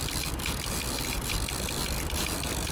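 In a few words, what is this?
ticking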